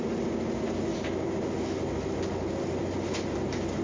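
Inside a 485-series electric train car as it starts to pull away from the platform: a steady low hum of the running train, with a few faint clicks from the wheels.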